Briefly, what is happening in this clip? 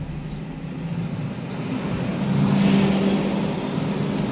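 Traffic noise heard from inside a moving car.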